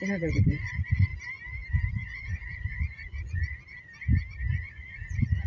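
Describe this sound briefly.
Wind rumbling unevenly on the microphone, under a steady high warbling chirr.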